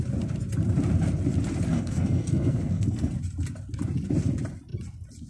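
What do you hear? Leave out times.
Car engine and tyres rumbling over a rough dirt track, heard from inside the cabin, with occasional knocks from the bumps.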